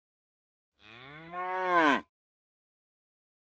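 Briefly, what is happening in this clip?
A large mammal calling in three long calls that rise and fall in pitch.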